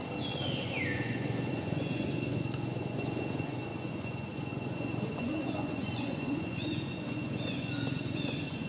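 Outdoor animal sounds: one call sliding down in pitch about half a second in, then several short high chirps, over a steady high-pitched buzz.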